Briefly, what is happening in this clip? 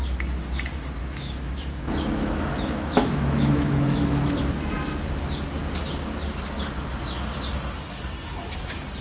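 Hand disassembly of an old Makita electric groove cutter's handle and switch: metal parts and screws clink and knock on the workbench.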